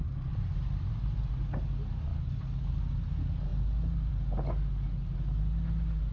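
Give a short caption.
Suzuki Samurai engine running at low revs as the 4x4 crawls over boulders, with a few short revs. Now and then tyres or underbody knock on the rock.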